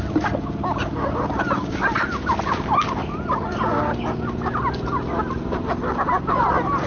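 A flock of hens clucking as they feed, many short calls overlapping all through.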